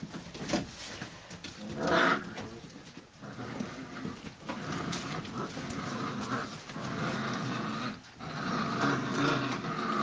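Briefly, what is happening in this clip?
A litter of five-week-old bandog puppies whining and yelping together in a constant, overlapping chorus.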